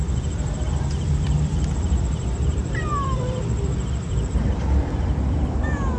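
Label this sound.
cat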